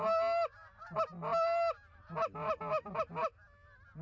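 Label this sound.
goose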